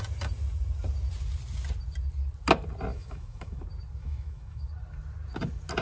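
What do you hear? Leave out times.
Scattered metal clicks and clinks as brass service-valve caps on a mini-split outdoor unit are screwed back on and tightened with a wrench.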